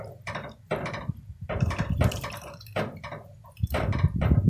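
Soup broth sloshing and plopping in a pot as a silicone spatula stirs it and an egg-yolk and lemon mixture is poured in, in a run of irregular small splashes.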